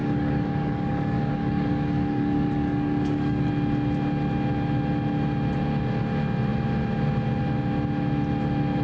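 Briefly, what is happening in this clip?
Cabin noise of an Airbus A350-900 climbing after takeoff: a steady rush of airflow and Rolls-Royce Trent XWB engine noise, with several steady hum tones running through it.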